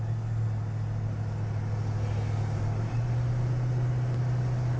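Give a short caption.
Steady low drone of a car cruising on a highway, heard from inside the cabin: engine and road noise.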